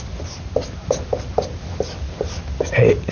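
Marker pen writing on a whiteboard: a run of short, quick strokes, about three a second, as letters are drawn.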